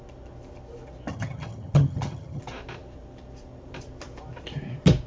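Trading cards being handled: one is slid into a rigid plastic top loader and a stack is flicked through by hand, giving light clicks and rustles. Two dull knocks come about two and five seconds in.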